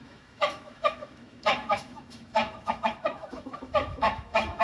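Farmyard poultry calling: a run of short, repeated calls, about three a second, starting about half a second in.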